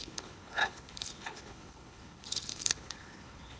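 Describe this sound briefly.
The shell of a charcoal-grilled prawn being cracked and peeled off by hand, making many irregular crisp snaps and crackles.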